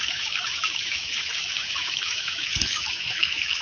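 Small woodland stream trickling over stones: a faint, steady babble of running water.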